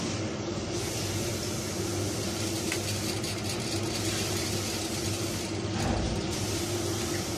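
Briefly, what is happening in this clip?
Chaffoteaux Talia gas combi boiler running: a steady rushing hiss with a constant low hum underneath and a few faint clicks.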